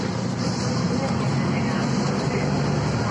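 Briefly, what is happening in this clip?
Inside a Volvo 7000A articulated city bus under way: the diesel engine running with steady road and body noise.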